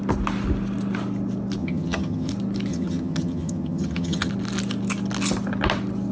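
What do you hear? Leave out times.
Plastic candy bag and Tootsie Roll wrappers crinkling as the candies are taken out and unwrapped.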